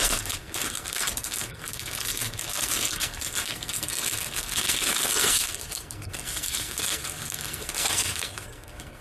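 Clear plastic bag crinkling and rustling as hands open it and handle the small bags of diamond painting drills inside. The rustling is loudest at the start and again about four and a half seconds in, then dies away near the end.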